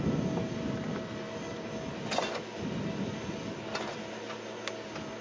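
Log loader's engine and hydraulics running steadily as its grapple lowers a bundle of logs onto a loaded logging truck. The logs knock once sharply about two and a half seconds in, with a couple of lighter clicks later.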